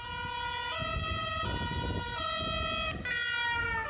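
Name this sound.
police siren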